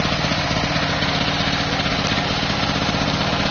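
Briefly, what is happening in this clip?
Single-cylinder diesel engine of a portable sawmill idling: a steady, even chugging with no cutting load.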